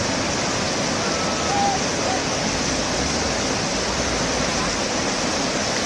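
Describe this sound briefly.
Fast mountain river water rushing through boulder rapids: a steady, even rushing noise.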